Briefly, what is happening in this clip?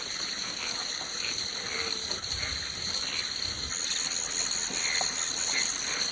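Night-time swamp ambience: a steady high-pitched insect drone with scattered short frog and insect chirps over it.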